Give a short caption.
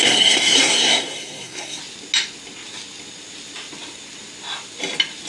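A metal utensil tapping and scraping against a nonstick frying pan in sharp, irregular clicks while egg fries inside a slice of bread.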